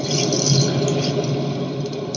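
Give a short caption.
Raw minced-meat kebab patties shallow-frying in oil in a pan: a steady sizzle with scattered small pops.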